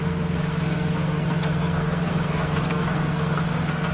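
Steady low machine hum, unchanging throughout, with a faint steady tone above it, like an engine or motor running; two faint ticks in the middle.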